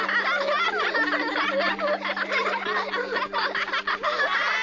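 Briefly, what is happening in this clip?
A whole class of children laughing at once, many overlapping laughs and giggles in a dense, continuous crowd of laughter.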